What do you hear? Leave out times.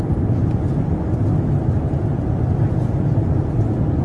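Steady, loud low rumble of a Boeing 787-10's cabin noise at cruise altitude, the constant roar of airflow and engines heard from an economy seat. A few faint clicks sit over it.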